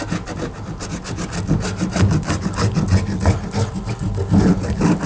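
Base wax rubbed by hand onto the sandpaper-roughened kick zone of a Fischer classic ski's base, in many quick, short scraping strokes.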